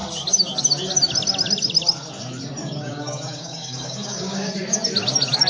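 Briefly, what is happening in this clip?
Caged European goldfinches singing: fast, high twittering trills that come in bursts with short pauses between.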